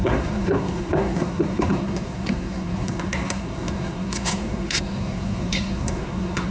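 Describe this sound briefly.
Picture frame set down and worked on with a hand screwdriver: short clicks, knocks and scraping as screws are driven through a metal hanging ring into the frame's hardboard backing.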